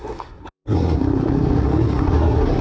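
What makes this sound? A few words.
engine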